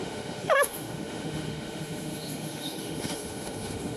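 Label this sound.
duck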